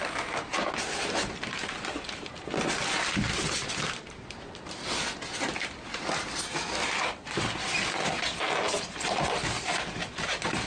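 A white styrofoam packing block being handled and pried open on top of a cardboard box: foam rubbing and scraping against foam and cardboard in irregular spells of crinkly scratching.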